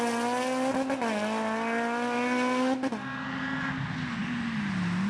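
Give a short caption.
Rally car engine working hard through a stage. The revs climb and drop again and again as it accelerates, shifts and lifts off for corners.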